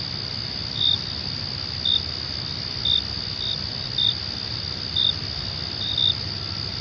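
Insects chirping faintly: a steady high-pitched trill, with short, sharper chirps about once a second, some of them closer together.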